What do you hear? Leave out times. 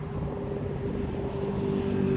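Road traffic on a highway.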